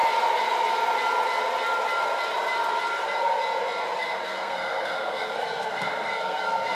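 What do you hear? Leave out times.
Lionel Santa Fe model train, a diesel locomotive pulling passenger cars, running on its track: a steady rolling clatter with a thin high whine.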